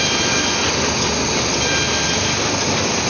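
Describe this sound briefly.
Polygraph hook-thread book sewing machine running steadily: a continuous mechanical clatter with a regular repeating beat from its sewing cycle.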